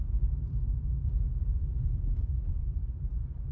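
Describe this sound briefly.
Inside a moving car: the steady low rumble of the engine and tyres on the road while driving slowly.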